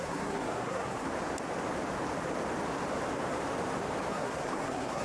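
Fast river rapids rushing steadily, an even wash of whitewater, with a single small click about one and a half seconds in.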